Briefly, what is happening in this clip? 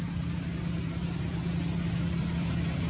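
A motor vehicle's engine running as a steady low hum that grows steadily louder, as if the vehicle is drawing closer.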